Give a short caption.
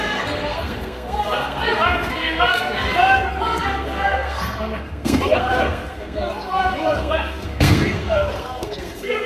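Several players calling and shouting over one another during a dodgeball game in a large hall, with dodgeballs hitting the wooden floor or players in a handful of sharp thuds.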